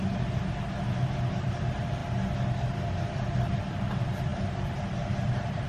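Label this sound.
hum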